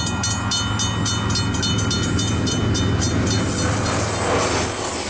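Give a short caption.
Griswold mechanical level-crossing bells ringing with rapid, even strokes.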